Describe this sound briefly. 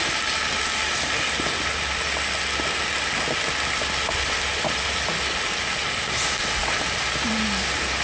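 Chopped vegetables sizzling in a metal stock pot over a wood fire, cooking without water yet.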